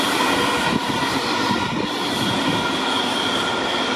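Electric commuter train running through the station: wheels rumbling on the rails, with steady high-pitched whining tones over the top. The level dips slightly about a second in.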